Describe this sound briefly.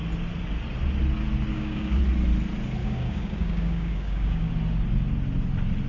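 City street traffic: motor vehicle engines running close by.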